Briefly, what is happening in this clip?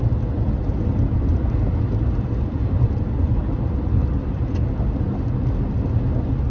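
Car driving along a road: a steady low rumble of road and engine noise, with a faint steady hum above it and a couple of brief bumps in the later part.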